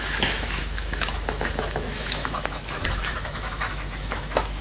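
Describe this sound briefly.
German Shepherd puppy panting softly, with faint scattered clicks and rustles.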